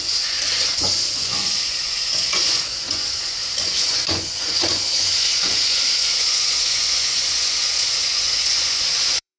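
Chicken pieces frying in spiced masala in a kadai, sizzling steadily, with a metal spatula clicking and scraping against the pan now and then as the chicken is stirred. The sizzling cuts off abruptly about a second before the end.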